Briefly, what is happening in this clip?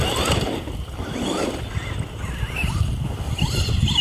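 Traxxas Stampede RC monster truck driving on gravel, its motor whining up and down in pitch as the throttle is worked, over the crunch of tyres on loose stones.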